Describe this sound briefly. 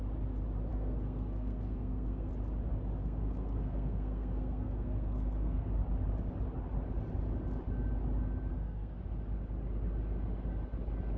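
The cruise ship Celebrity Apex passing close by: a steady deep rumble of its machinery.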